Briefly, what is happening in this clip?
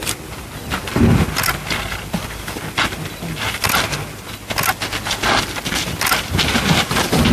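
Camera shutters clicking, about a dozen sharp single clicks at irregular intervals, with a couple of dull low thuds in between.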